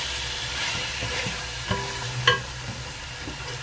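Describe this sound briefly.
Spiced masala frying in hot oil in a granite-coated pot, sizzling while a spatula stirs and knocks against the pot with sharp clicks.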